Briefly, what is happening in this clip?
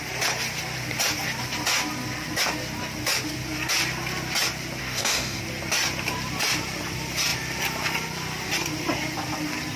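Hoe blade chopping into dry, cloddy earth.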